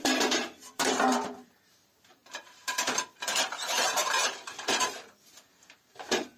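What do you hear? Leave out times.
Dishes and metal utensils clattering and knocking together in a run of irregular bursts, some with a brief ringing.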